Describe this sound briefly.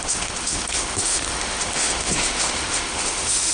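Close-up soft rustling and scattered small clicks of a Maltipoo puppy mouthing and nibbling a person's fingers.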